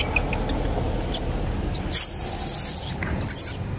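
Macaques giving two short, shrill, high-pitched squeals a little past the middle, the first one the louder, with a few faint ticks before them.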